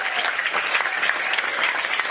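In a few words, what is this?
audience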